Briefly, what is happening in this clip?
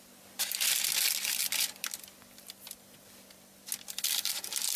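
Water running from a tap in several bursts.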